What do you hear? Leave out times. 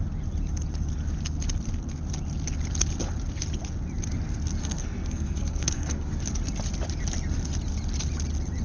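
Canada geese feeding in the shallows at the water's edge: scattered small splashes and clicks from their paddling and dabbling, over a steady low rumble.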